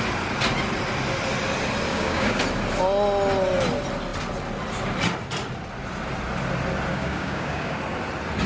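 Steady road traffic noise, with a brief pitched sound rising and falling about three seconds in.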